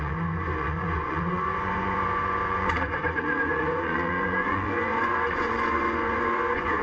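Ford Fiesta Mk7 rallycross car's engine heard from inside the stripped cabin. It holds steady revs, then after a sharp click about two and a half seconds in it accelerates hard, its pitch climbing and dropping back at each gear change.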